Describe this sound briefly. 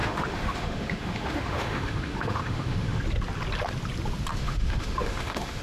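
Werner kayak paddle strokes: the blades dipping and pulling through calm water with irregular small splashes and drips beside the hull, over a low rumble of wind on the microphone.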